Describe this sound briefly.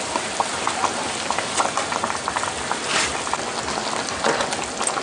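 Curry gravy boiling in a nonstick frying pan as fried fish fillets are lowered into it, a steady bubbling with occasional light clicks of the utensil against the pan.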